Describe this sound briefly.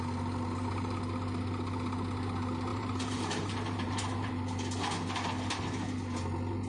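Diesel engine running steadily under load.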